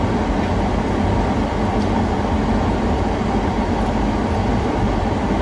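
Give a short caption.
Steady low rumble of a moving vehicle, unchanging throughout.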